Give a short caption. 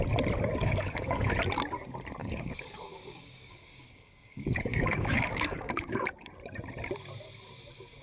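Scuba regulator exhalations heard underwater.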